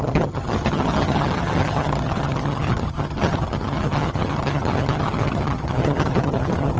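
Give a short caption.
Motorboat running at speed: wind buffeting the microphone over the engine and the rush of the wake.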